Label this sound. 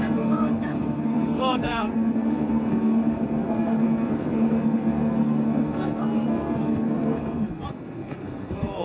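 boat engine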